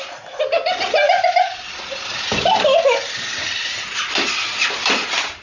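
Children laughing and giggling in short bursts, a toddler among them.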